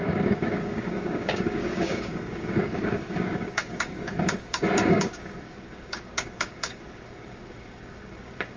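Rough static-like noise from a PYE 39HC valve radio's speaker, which stops suddenly about four and a half seconds in, with a series of sharp clicks around three and a half to six and a half seconds in and one more near the end. The noise is the fault being traced, which the owner puts down to a dirty, noisy volume control.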